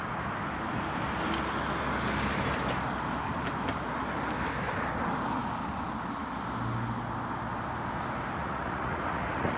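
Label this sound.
road traffic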